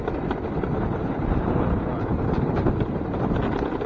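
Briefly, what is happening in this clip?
Wind buffeting the microphone over the steady rumble of a small electric railcart's wheels rolling on old rails, with scattered light clicks.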